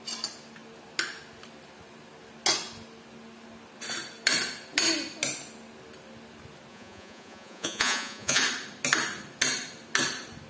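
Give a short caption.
Sharp knocks on a hard surface, like pounding or chopping at a table.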